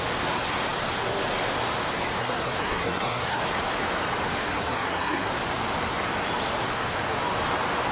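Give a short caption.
Steady rushing noise of thunderstorm wind and rain, holding an even level with no thunder.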